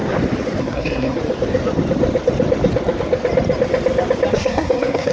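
Pedestrian crossing signal beeping rapidly, a quick run of short pips at one pitch, about ten a second, starting about two seconds in and loudest near the end. Street traffic and wind on the microphone run underneath.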